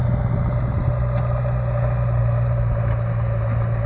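Diesel engine of a backhoe loader running steadily at a working site, a low even drone.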